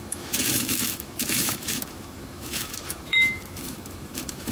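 Costume jewelry being handled: soft rustling, then one sharp clink with a short ringing tone about three seconds in, as a piece knocks against another.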